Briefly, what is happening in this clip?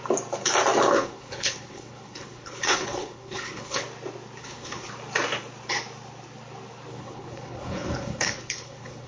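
Manual toothbrush scrubbing teeth in short, irregular wet strokes.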